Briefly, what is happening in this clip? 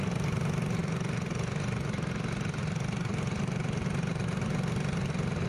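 Small race-car engines idling steadily while the cars sit stopped on the track, the nearest one loud and close to the microphone with a low, even note.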